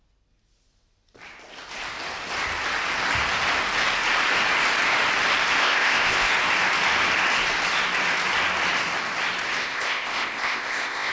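About a second and a half of near silence, then an audience breaks into applause that swells over a couple of seconds, holds steady, and eases slightly near the end.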